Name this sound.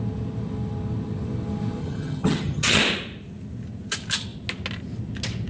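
rifle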